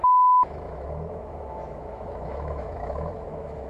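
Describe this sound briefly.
Off-road SUV engine running hard under load.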